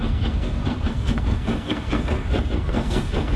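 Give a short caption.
Schools class three-cylinder 4-4-0 steam locomotive no. 925 and its coaches running tender-first and passing close by, a fast steady chatter of exhaust beats and wheels on rail joints. A few drawn-out high tones sound over it.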